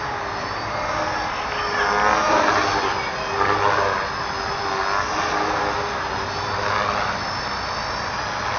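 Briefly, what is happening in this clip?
Electric 450-size RC helicopter (HK-450 PRO V2) flying aerobatic manoeuvres.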